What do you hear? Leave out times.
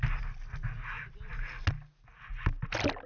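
Sea water sloshing and splashing against a camera mounted low on a boat's hull as it plunges under the surface and comes back out. Several sharp splashes, gushes of rushing water, and a constant low rumble.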